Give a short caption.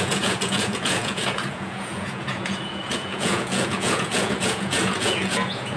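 Peeled bottle gourd being grated by hand on a plastic grater.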